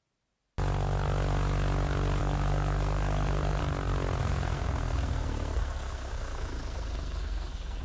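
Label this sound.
airplane engine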